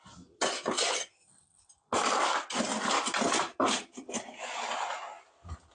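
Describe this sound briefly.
Small hand trowel scraping stiff, gritty concrete mix out of a plastic five-gallon bucket in repeated scraping strokes, coming in bursts with short pauses between.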